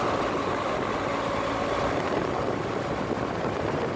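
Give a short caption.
Motorcycle engine running at steady cruising speed, mixed with the constant rush of wind over the microphone.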